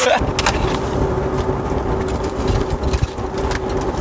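Low engine and road rumble inside a limousine's cabin, with a faint steady hum and a few light clicks in the first second.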